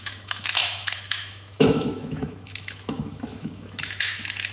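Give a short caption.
A wet, ice-encrusted cardboard smartphone box being handled and pried open: irregular crackling, crunching and rustling.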